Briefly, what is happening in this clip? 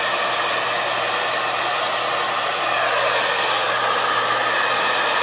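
A handheld hair dryer runs steadily, blowing fluid acrylic paint out across a canvas. Its rushing sound changes in tone several times.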